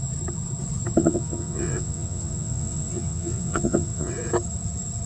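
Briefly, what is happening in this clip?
Insects buzzing in one steady high tone under a low rumble.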